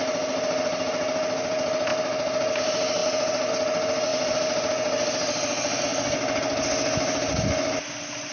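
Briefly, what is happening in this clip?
Air compressor running with a steady hum.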